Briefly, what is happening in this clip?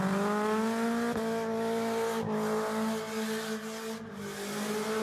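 A car spinning donuts: the engine is held at high revs and the tires squeal and skid over a steady, held engine note.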